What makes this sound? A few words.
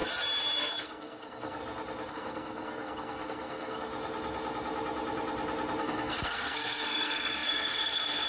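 bandsaw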